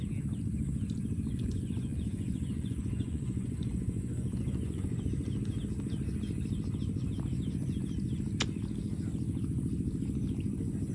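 Outdoor ambience by a pond: a steady low rumble with small birds chirping repeatedly over it, and a single sharp click about eight and a half seconds in.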